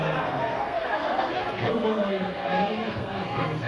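Guests talking over one another: steady conversational babble from a crowd, with one nearer voice standing out.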